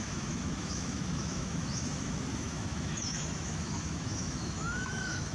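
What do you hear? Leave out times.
Outdoor forest ambience.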